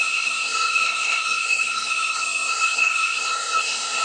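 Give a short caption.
A handheld high-speed rotary cutting tool running with a steady high whine, its pitch sagging and recovering as the cutter bites into the plastic front bumper grille.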